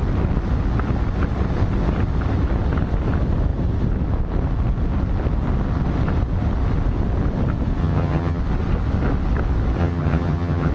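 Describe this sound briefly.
Steady wind buffeting the microphone of a powered paraglider in flight, with the paramotor's engine running steadily underneath.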